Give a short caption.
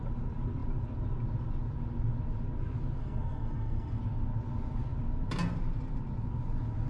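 A steady low mechanical hum with a faint constant whine runs throughout.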